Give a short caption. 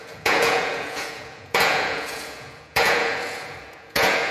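Hammer striking steel plate blades welded onto a pipe shaft.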